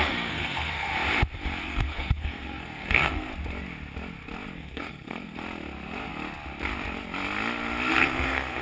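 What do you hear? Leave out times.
Motocross bike engine racing hard, the revs climbing and dropping again and again as the rider goes through the gears over the track.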